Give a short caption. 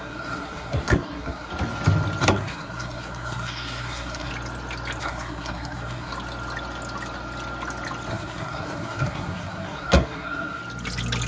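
Euhomy commercial ice maker running: its pump circulates water that pours and trickles down over the evaporator's ice-cube grid, over the machine's steady low hum.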